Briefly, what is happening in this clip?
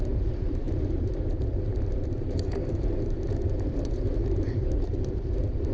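Mountain bike being ridden hard, heard from a camera mounted on the rider or bike: steady wind and tyre rumble on the microphone, with scattered rattles and clicks from the bike over rough ground.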